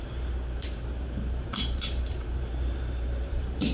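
A few short metallic clicks, four in all with the loudest near the end, as a Glock striker assembly is worked by hand into a Grey Ghost Precision pistol slide.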